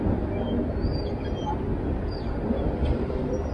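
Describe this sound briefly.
Steady low rumble of wind and outdoor background noise on the microphone.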